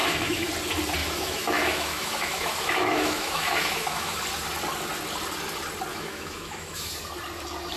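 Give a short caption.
A 1966 Eljer Auburn toilet flushing: water rushes in suddenly and swirls down the bowl, surging louder a few times.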